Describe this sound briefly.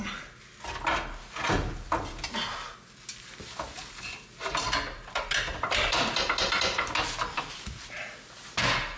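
Sharp metal clanks and knocks of parts and tools being handled under a truck.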